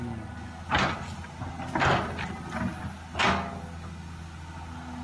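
Caterpillar 315C hydraulic excavator running steadily, with three sharp knocks about a half, one and a half and three seconds in as it works through the brush.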